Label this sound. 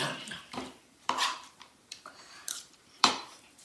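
spoon and bowl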